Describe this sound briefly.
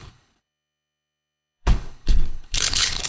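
Foil trading-card pack wrappers crinkling and being torn open, with cards handled, sounding as a dense crackle with sharp snaps.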